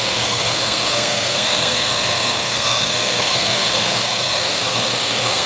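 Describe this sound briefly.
Parrot AR.Drone quadrotor's four electric rotors running steadily in flight, giving an even whirring hum with a high whine that holds constant throughout.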